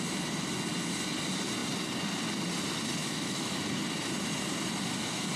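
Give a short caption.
Airbus H145 helicopter settling onto the pad.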